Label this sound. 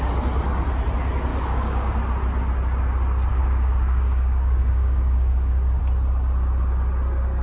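car engine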